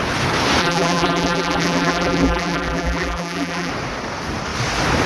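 Surf washing on the shore with wind on the microphone: a steady rush that eases a little midway and swells again near the end.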